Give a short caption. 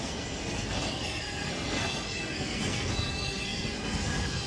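Double-stack intermodal freight train's well cars rolling past at speed: a steady rumble and rattle of steel wheels on rail, with scattered faint, short high-pitched wheel squeals.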